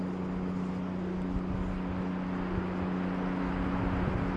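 Steady motor drone holding one constant pitch, over an even rushing noise.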